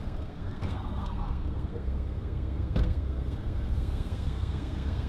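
Roadside traffic noise: a steady low rumble of cars and road, with faint voices and a single sharp knock about two and a half seconds in.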